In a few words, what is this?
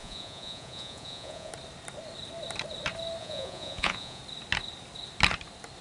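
owl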